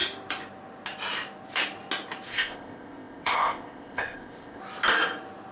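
Plastic spoon scraping and tapping against glass bowls as ketchup is scraped out: a string of short scrapes and clinks, about two a second, with two louder scrapes in the second half.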